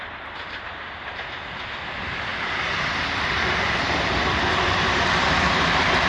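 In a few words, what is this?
electric train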